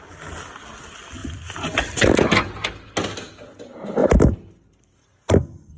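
Handling noise from a phone that is picked up and carried, rustling against fabric, with three loud knocks about two, four and a half and almost five and a half seconds in as it bumps against hard surfaces and is tucked away out of sight.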